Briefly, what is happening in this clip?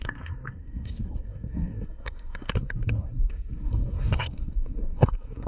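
Water sloshing and gurgling around a camera held underwater, muffled, with a constant low rumble and many scattered sharp clicks and knocks.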